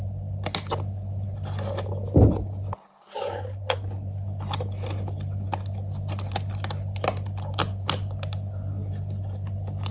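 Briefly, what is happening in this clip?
LEGO Technic plastic parts clicking, snapping and rattling as they are fitted together by hand. The clicks are irregular and scattered.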